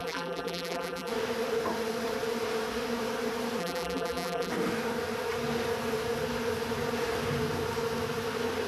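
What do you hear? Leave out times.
Honeybees buzzing in a steady, slightly wavering hum around an open honeycomb frame as its wax cappings are cut off.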